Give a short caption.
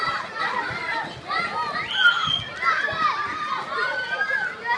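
A crowd of schoolchildren shouting and chattering all at once, many high voices overlapping without a break.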